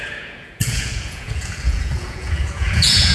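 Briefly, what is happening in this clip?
Echoing sports-hall sound of indoor futsal play: irregular low thuds of the ball and running feet on the wooden floor.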